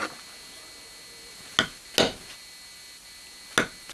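A mallet strikes a camouflage leather-stamping tool into a holster's leather on a granite slab, giving short sharp knocks. Two come close together a little under two seconds in, and a third near the end.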